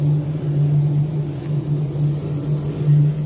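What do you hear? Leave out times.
Air spray gun hissing as it lays a first light coat of 2K car paint on a door panel, over a steady low machine hum.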